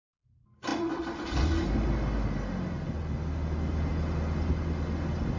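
Pickup truck's engine being started: a short starter whine about a second in, then the engine catches and runs at a steady idle, still short of operating temperature.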